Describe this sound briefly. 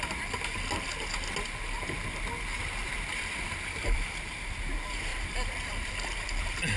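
Steady rush of a shallow river's current around plastic whitewater kayaks, with a few short sharp knocks and paddle splashes.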